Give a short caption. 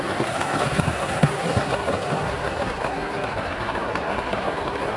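OO gauge model train, locomotive and coaches, running along layout track: a steady rumble of the motor and wheels with fine clicking over the rail joints.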